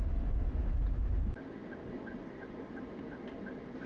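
Car moving with a low rumble that cuts off abruptly about one and a half seconds in. A quieter car-cabin sound follows, with light, even ticking at about four to five a second, like a car's indicator or warning tick.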